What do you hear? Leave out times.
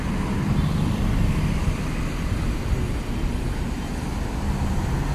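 Street traffic.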